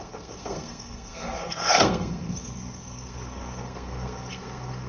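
Steel grill grate of a charcoal barbecue being dragged and lifted off the firebox, with one loud metallic scrape and clatter about two seconds in.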